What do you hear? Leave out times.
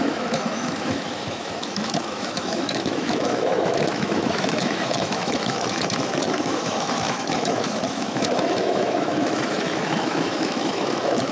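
Model train running along the layout, heard from on board: a steady motor whir with the wheels clicking over rail joints.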